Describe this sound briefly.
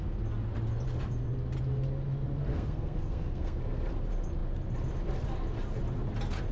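Old electric tram running, heard from the driver's cab.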